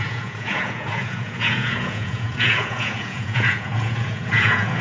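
Water buffalo being milked by hand: squirts of milk hissing into a plastic bucket of frothy milk in an even rhythm, about once a second, over a low steady hum.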